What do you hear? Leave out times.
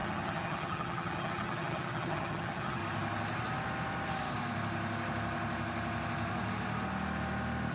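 Backhoe's diesel engine running steadily, with a higher whine that rises and falls in pitch now and then.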